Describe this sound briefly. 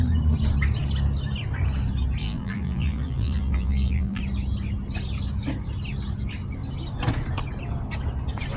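Small birds chirping, many short high calls in quick succession, some with quick slurred glides.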